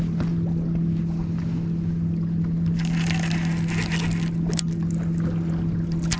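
Steady hum from a bass boat's bow-mounted trolling motor. About two and a half seconds in, a baitcasting reel is cranked for a second or so, and a couple of sharp clicks come near the end.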